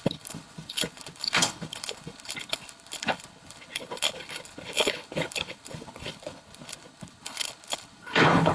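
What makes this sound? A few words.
chainsaw chain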